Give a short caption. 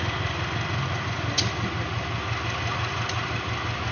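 CC 201 diesel-electric locomotive's diesel engine idling with a steady low throb. A few sharp clicks stand out.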